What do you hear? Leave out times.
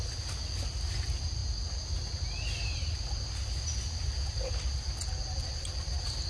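Steady high-pitched drone of forest insects over a constant low rumble, with short chirps and faint clicks scattered throughout.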